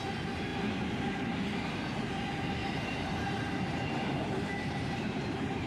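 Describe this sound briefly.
Double-stack intermodal freight train's cars rolling past at speed: a loud, steady rumble and rattle of steel wheels on the rails.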